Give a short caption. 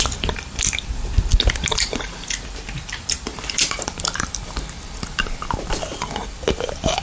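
Close-miked wet mouth sounds of licking and sucking on a hard candy cane: irregular lip smacks and sticky clicks, with no steady rhythm.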